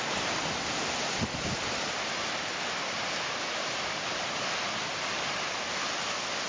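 Steady rush of breaking lake waves, with wind on the microphone. There is a brief low thump about a second in.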